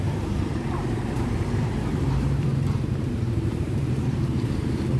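Steady low rumble of street traffic, with vehicle engines running.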